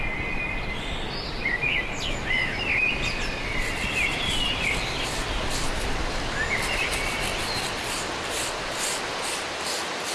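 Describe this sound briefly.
Birds chirping and calling over a steady rushing background noise.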